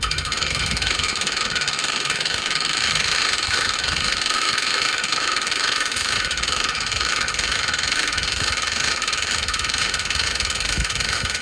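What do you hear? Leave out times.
Hand-cranked boat trailer winch ratcheting continuously as it is wound, its pawl clicking rapidly while it draws the boat up onto the trailer.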